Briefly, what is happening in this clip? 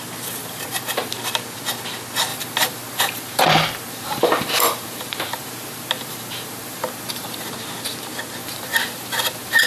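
Small metal parts of a Singer 15-91 sewing machine's bobbin winder clicking and tapping as they are handled and fitted onto the machine head, partly with a screwdriver: scattered light clicks throughout.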